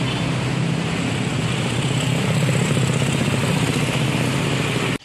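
A motor vehicle engine running steadily with a dense, even pulsing rumble, cut off abruptly about four and a half seconds in.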